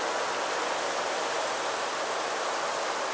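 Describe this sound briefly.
Rain texture from the Omnisphere 2 patch 'TEX - Heavy Showers', built from a field recording of night rain: a steady, dense hiss of rain.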